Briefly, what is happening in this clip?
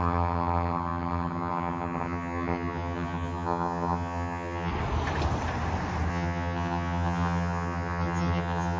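Road traffic.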